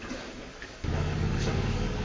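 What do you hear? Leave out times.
Gas grill being lit.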